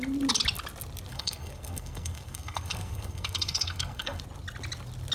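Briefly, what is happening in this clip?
A flock of budgerigars chattering and chirping while feeding.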